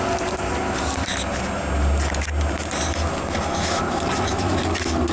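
A hamster crinkling and tugging a tissue in its plastic cage: scattered small clicks and scratchy rustles. Underneath is a low rumble from the camera being handled close to the cage.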